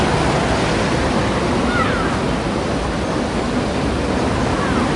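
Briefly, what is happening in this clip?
Water rushing over a small weir, a steady, even rush of falling water.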